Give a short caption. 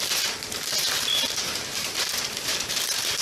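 Bible pages being turned by hand: faint, irregular rustling of thin paper in short bursts while the pages are leafed through to a verse.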